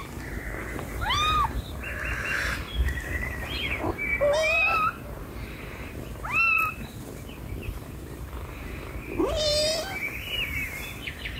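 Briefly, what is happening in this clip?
Kitten meowing repeatedly.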